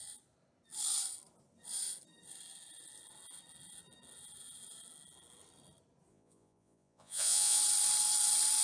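Small brushed motor-on-axle units of a 1/24 rock crawler spinning its wheels in the air: a few short throttle blips, a lower-speed whir, a brief pause, then about seven seconds in both motors run up to full forward throttle with a loud steady high whine.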